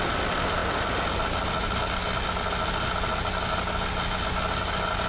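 Steady background hum with a faint high steady tone above it, unchanging throughout, with no clicks or knocks.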